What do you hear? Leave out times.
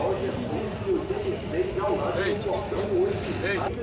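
Indistinct chatter of several people in a busy market crowd, with a low steady hum underneath.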